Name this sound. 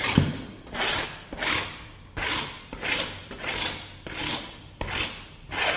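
file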